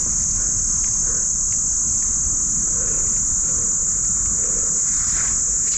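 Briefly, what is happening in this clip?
Steady high-pitched insect buzz, unbroken throughout.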